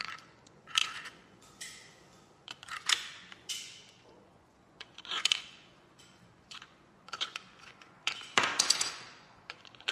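AAA batteries being pushed one by one into the plastic battery compartment of a handheld fish finder: a series of short clicks and plastic rattles. The loudest cluster comes near the end.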